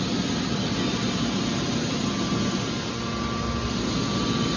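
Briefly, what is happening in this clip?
Steady industrial machine hum with a low tone and a fainter higher whine.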